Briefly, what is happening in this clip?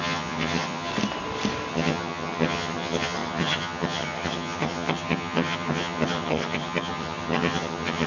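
Small electric fabric shaver buzzing as it is run over fleece fabric, with quick irregular clicks as its blades cut off the pills.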